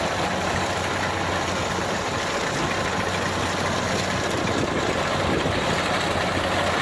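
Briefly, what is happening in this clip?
Kubota DC60 combine harvester running as it cuts lodged, flattened rice, its diesel engine and threshing machinery growing louder as it comes closer.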